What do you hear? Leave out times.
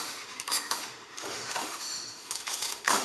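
Steel ladle stirring sugar syrup and crushed candy in a stainless steel pot, scraping and clinking against the pot's sides at irregular moments.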